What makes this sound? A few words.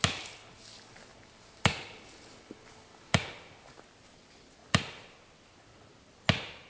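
hammer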